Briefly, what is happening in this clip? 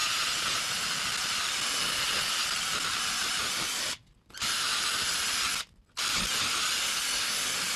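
Cordless drill spinning a hub-cleaning attachment against the rusty mounting face of a wheel hub, a steady grinding noise as it scours the rust off.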